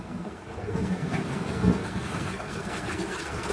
Marotta PU, Italia - dentro gli scogli
ho infilato il mio Zoom H2N dentro le cavità degli scogli, tenendolo con una mano, settato su MS